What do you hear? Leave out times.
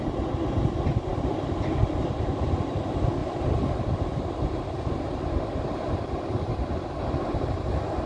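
Steady low rumble of a river cruise ship's engines as it gets under way, with wind buffeting the microphone.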